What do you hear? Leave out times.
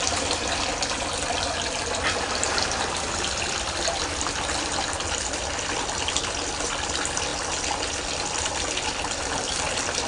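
Tiered garden fountain splashing steadily, water falling from its bowls.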